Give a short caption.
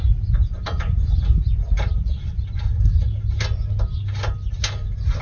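Irregular light metal clicks and clinks as a steering box brace and its bolts are fitted loosely by hand against a Jeep Cherokee XJ's frame.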